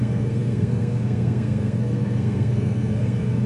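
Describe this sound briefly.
Steady low electrical hum and hiss from a powered PA speaker with a live microphone, without any feedback howl.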